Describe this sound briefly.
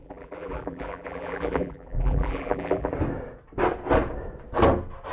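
A cutter knife cutting and scraping through Styrodur extruded-polystyrene foam board in irregular scratchy strokes, with a few knocks as foam pieces are handled and fitted.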